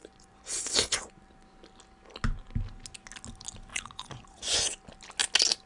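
Noodles being eaten from a frying pan with chopsticks: two long slurps, one about half a second in and one about four and a half seconds in, with chewing and small mouth clicks between and a couple of low thumps near the middle.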